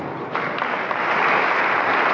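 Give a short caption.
Tennis rally.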